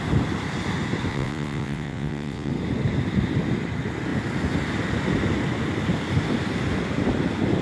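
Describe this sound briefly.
Wind buffeting a phone's microphone over small waves washing up on a sandy beach, a steady rushing noise with low fluttering from the wind.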